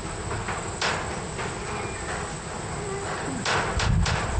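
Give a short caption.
Steady high-pitched insect chirring, with scattered sharp clicks and a few low thumps.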